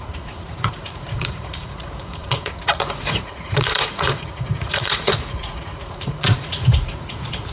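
Grey slime squeezed and squished between two hands, giving clusters of sharp clicking, crackling pops. The loudest cluster comes about three and a half seconds in.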